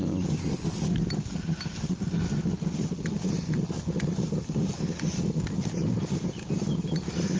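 Steady low rolling rumble of a recumbent trike riding along a wet road, with a few light ticks through it.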